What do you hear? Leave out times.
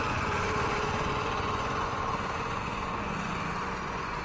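Highway traffic of buses, motorbikes and auto-rickshaws heard from a moving bicycle as a steady rushing noise.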